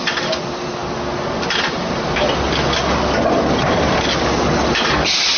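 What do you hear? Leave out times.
JKP-650 cold forging machine running with automated part handling: a steady mechanical hum with scattered clicks and knocks.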